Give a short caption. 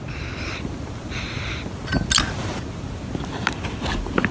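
Tobacco pipe being relit with a lighter: a series of soft puffing draws on the pipe stem.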